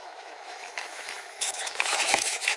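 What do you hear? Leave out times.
Irregular crunching and rustling of footsteps through dry leaf litter, with leaves and twigs brushing past.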